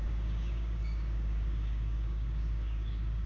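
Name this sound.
dump truck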